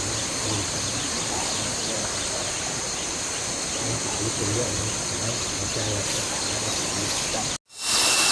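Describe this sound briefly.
Steady rainforest insect chorus, a thin continuous shrill drone.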